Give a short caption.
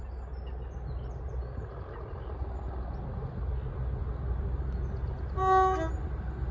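A Class 37 diesel locomotive approaching.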